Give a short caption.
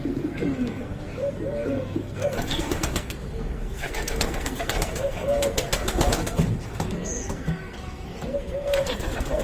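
Domestic pigeons cooing again and again in low, rolling calls.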